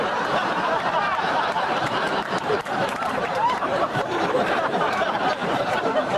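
Audience laughing and chuckling, many voices together at a steady level.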